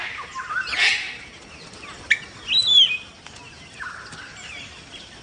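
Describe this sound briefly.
Palm cockatoos calling.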